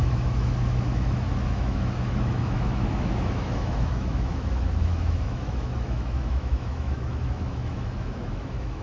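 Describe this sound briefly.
Steady low drone and rumble of a train, heard inside the carriage.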